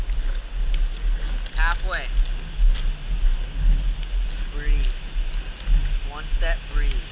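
Low, pulsing rumble of wind buffeting a body-worn camera microphone while a rescue dummy in turnout gear is dragged backward over asphalt, with faint shuffling and scraping. Short shouted calls from a distance come three times.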